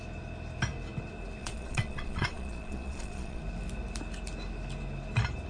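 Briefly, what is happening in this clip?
Crisp skin of a deep-fried pork knuckle (crispy pata) being broken apart by hand.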